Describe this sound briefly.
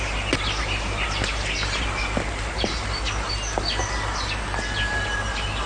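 A rooster crowing.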